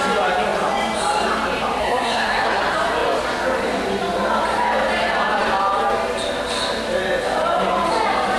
Burger King near TP Station